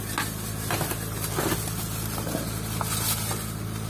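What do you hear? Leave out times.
Dry biryani spice mix pouring from a paper packet into a stainless steel pot of oil, a soft patter with a few faint taps and rustles, over a low steady hum.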